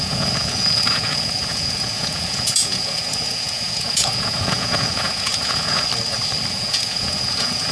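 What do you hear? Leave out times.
Wood fire crackling: irregular sharp pops.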